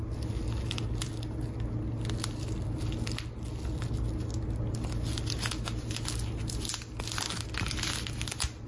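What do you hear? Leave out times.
Clear plastic zip-top bag of loose-leaf tea crinkling in the hands as it is turned and squeezed, in scattered sharp crackles over a steady low hum.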